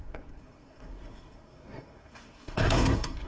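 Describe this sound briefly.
Dried shiitake mushrooms swished by hand in a glass jar of water.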